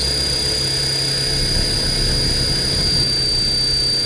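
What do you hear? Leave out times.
Radio-controlled copter's motors and propellers running steadily in flight, heard up close through its onboard camera.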